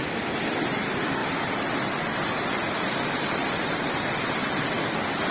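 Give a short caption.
Cascade waterfall falling steadily.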